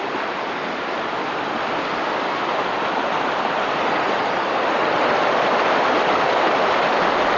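Mountain creek rushing over rocks: a steady wash of running water that grows louder about halfway through.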